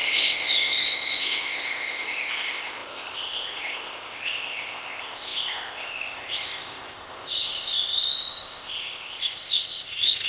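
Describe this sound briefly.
Wild birds calling: repeated high chirps and whistled notes that swoop up and down.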